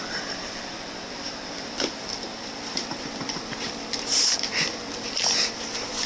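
Dog licking out an empty plastic peanut butter jar and nosing it across a carpet: scattered clicks of the plastic jar, louder clusters of knocking, scraping and licking from about four seconds in.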